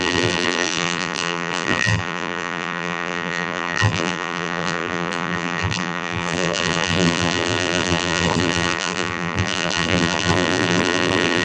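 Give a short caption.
Domestic sewing machine stitching a seam in folded fabric.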